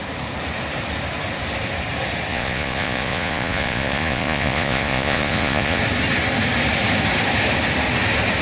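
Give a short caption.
Freight train of open wagons rolling past.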